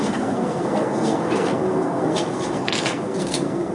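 Ka-Bar knife blade scraping across chin stubble in several short strokes, over a steady low background hum. The blade is not sharp enough to cut cleanly, so it scrapes the hair off.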